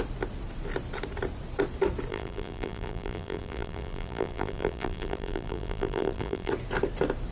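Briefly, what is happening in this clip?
Small clicks, taps and light scraping from a hand screwdriver, its plastic bit case and the clip screws on a football helmet's facemask being worked.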